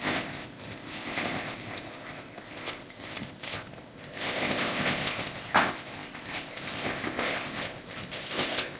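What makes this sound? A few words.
plastic bag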